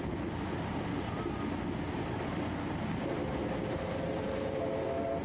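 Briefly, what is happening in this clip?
Steady running noise inside a 12-series passenger coach on the move: wheels rolling on the rails under the SuHaFu 12 car, along with the hum of its power-generating diesel engine.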